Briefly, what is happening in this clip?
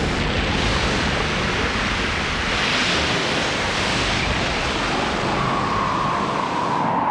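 Soundtrack effects of a rumbling eruption with a rushing, surf-like noise.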